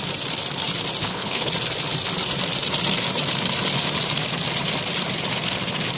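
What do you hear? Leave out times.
Hail pelting a car's roof and windshield, heard from inside the car as a dense, steady rattle of tiny hits.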